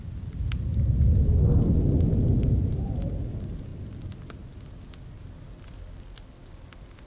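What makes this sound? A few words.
rumble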